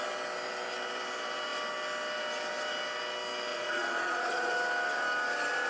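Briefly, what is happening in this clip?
Small electric fan motors of a student-built radio-controlled hovercraft whining steadily as it hovers across the floor.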